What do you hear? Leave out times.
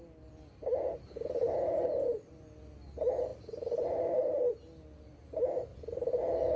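Ringneck dove (puter, Barbary dove) cooing over and over.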